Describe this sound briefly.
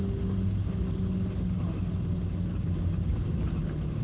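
Boeing 737 heard from the cabin over the wing during its landing rollout: a loud, steady roar of the engines, in reverse thrust, and the rush of the runway.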